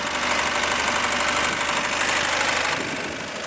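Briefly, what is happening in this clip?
Kohler Magnum 20 opposed-twin air-cooled engine of a 1989 Ariens GT20 garden tractor starting.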